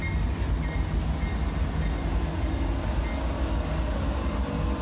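CSX diesel-electric freight locomotives passing at close range: a loud, deep, steady rumble of engines running and steel wheels rolling on the rails. A grade-crossing bell dings faintly in repeated strokes.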